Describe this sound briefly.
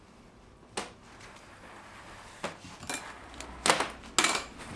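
Scattered clinks and knocks of hard candy and tools being handled on a work surface.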